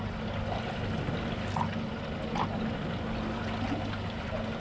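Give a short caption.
Water sloshing and trickling against a boat's hull, over a steady low hum, with a few short clicks scattered through.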